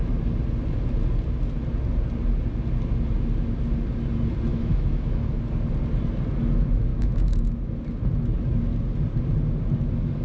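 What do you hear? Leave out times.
Steady low rumble of a car's engine and tyres on a wet road, heard from inside the cabin, with a few brief faint high ticks now and then.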